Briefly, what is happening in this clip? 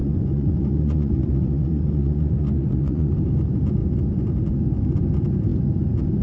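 Steady low roar inside the cabin of a Boeing 777-300ER climbing out after takeoff, from its GE90-115B engines at climb thrust and the air rushing past the fuselage.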